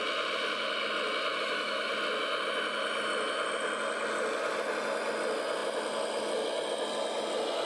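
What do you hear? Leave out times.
Radio-controlled scale model of a Volvo A45G articulated dump truck running and driving.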